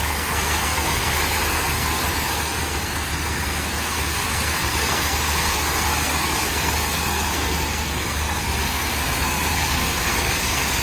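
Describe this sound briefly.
Many small fountain jets splashing steadily into a shallow pool, an even rushing hiss with a low steady rumble underneath.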